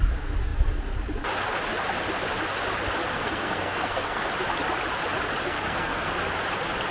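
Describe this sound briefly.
Running water in a stone-lined channel.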